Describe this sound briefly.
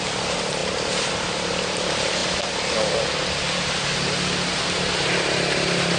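Steady outdoor background hiss with faint, indistinct voices in the distance.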